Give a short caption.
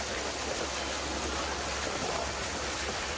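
Boat underway.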